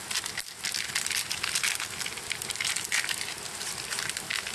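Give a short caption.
Wood campfire crackling and popping in quick, irregular snaps.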